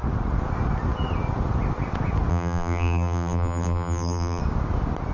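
Wind rumbling on the microphone, with small birds chirping, including a high, quick trilled call a little past the middle. Two sharp clicks near the end.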